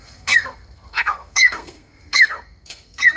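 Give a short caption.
Grey francolin (teetar) calling.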